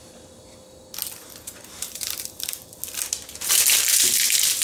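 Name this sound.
keypad overlay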